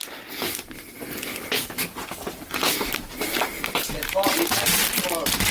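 Plastic-wrapped packs of baby wipes crinkling and rustling as they are carried and set down on a counter, with scattered short knocks. A voice is heard briefly near the end.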